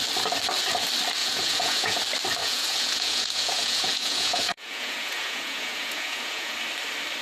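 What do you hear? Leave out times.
Chopped onions frying in butter in a nonstick kadai, sizzling as a wooden spatula stirs them against the pan, sautéing toward golden brown.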